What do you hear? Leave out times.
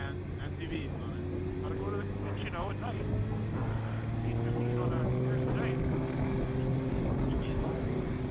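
2005 Suzuki GSX-R1000's inline-four engine through a full Yoshimura exhaust.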